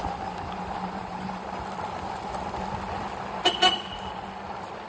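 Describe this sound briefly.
Golf cart driving along, with a steady hum and whine over rolling noise.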